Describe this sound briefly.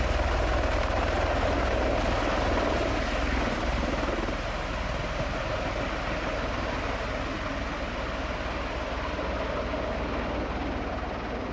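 V-22 Osprey tiltrotor running with its two proprotors in helicopter mode, a steady deep rotor thrum over turbine noise.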